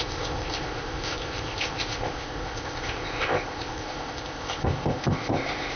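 Knife working through a ribeye roast on a cutting board: faint scraping and soft clicks, then four quick knocks of the blade on the board near the end.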